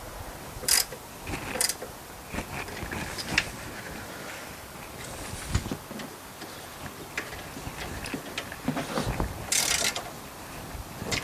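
Ratchet wrench clicking as the bolts on a steel seat swivel base are tightened down, with scattered metal clanks and knocks as the swivel plate is turned and handled.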